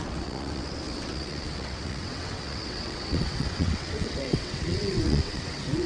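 Steady background hiss with a faint high whine, then from about three seconds in, irregular gusts of wind buffeting the microphone as the doors open onto the open deck of a cruise ship at sea, with faint voices.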